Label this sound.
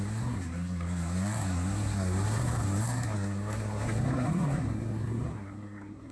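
vehicle engine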